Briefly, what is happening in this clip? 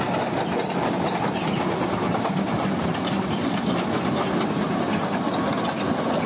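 Hitachi crawler excavator travelling on its steel tracks.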